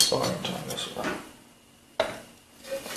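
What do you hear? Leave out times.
Metal clanks and knocks as a dismantled Clinton small-engine block is handled on a workbench.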